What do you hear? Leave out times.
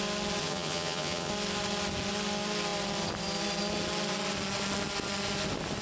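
A drone's electric motors and propellers whining steadily, picked up close by the camera on board, as several pitched tones.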